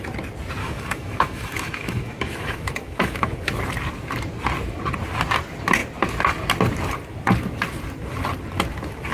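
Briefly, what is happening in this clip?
A hand rubbing salt into raw, wet bata fish on a banana leaf: irregular small wet clicks and slaps as the fish are turned over.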